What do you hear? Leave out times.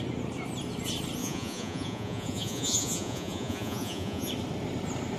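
Outdoor ambience: birds chirping off and on over a steady background noise.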